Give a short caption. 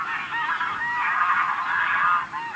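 A flock of barnacle geese calling: many short, high calls overlapping.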